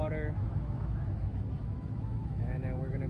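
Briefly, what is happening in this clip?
A car engine under hard acceleration.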